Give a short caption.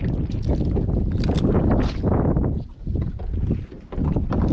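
Wind buffeting the microphone over open water, with a steady low rumble and many small knocks and rustles as a nylon trammel net is hauled by hand into a small boat.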